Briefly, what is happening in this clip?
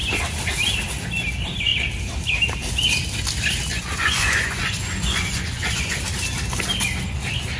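Small birds chirping and singing in the surrounding trees, many short repeated notes, over a low steady outdoor rumble.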